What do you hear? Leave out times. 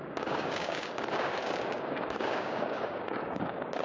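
Fireworks going off without pause.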